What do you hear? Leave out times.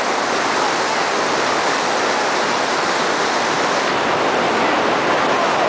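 Snowmelt whitewater rapids of a creek in high flow: a steady, loud rush of churning water.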